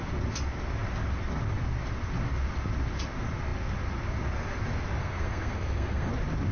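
Steady low rumble of a moving train heard from inside the carriage, with a few brief high clicks or rattles now and then.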